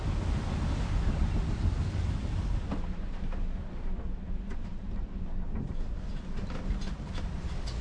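Wind buffeting the microphone over rushing water as a Beneteau 57 sailboat moves under way. About two and a half seconds in this changes to the duller rush of water along the hull heard from inside the cabin, with a steady low hum and a run of sharp clicks and knocks in the second half.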